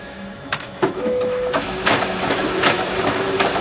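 Kyocera 5551ci copier's automatic document feeder drawing the originals through to scan them: a click and a short beep about a second in, then the feeder mechanism running steadily with rapid clicking as the sheets pass.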